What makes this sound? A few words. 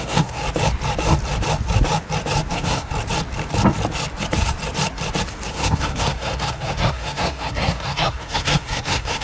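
knife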